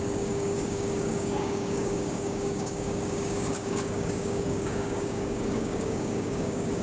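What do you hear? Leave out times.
Steady, loud industrial drone with one constant mid-pitched hum from a 35-tonne induction melting furnace installation as its crucible tilts to pour.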